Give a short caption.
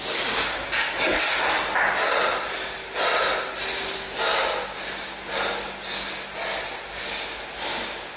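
A man breathing hard and fast, out of breath from a timed workout circuit.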